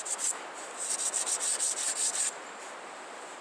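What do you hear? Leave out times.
Sandpaper on a rigid wooden block, 120 grit, rubbed in quick short strokes along the edge of a rawhide-backed wooden bow, feathering the rawhide edge.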